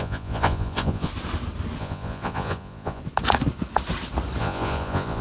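A clear plastic water bottle being handled and its screw cap twisted open: a run of faint crinkles and small clicks, with a few sharp, louder clicks about three and a half seconds in.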